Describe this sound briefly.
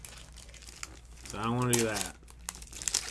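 Foil wrappers of trading-card packs crinkling and tearing as they are ripped open by hand, in repeated short rustles.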